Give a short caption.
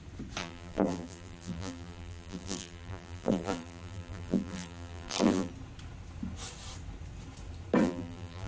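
A metal dough scraper chopping a stiff dough into pieces on a wooden board: about a dozen sharp knocks at irregular intervals as the blade strikes through to the wood.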